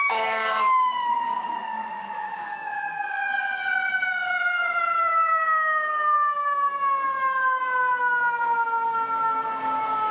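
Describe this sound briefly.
Fire truck siren wailing: it rises.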